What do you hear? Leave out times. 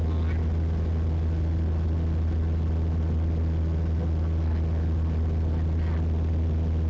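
Cessna 172's piston engine and propeller droning steadily in cruise, heard from inside the cabin.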